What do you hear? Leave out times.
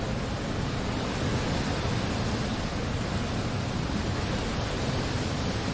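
Heavy rain falling steadily, a dense even hiss.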